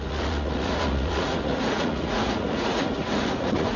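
Steady running noise of print-shop machinery, with a low hum that drops away after about a second and a half. A single knock near the end.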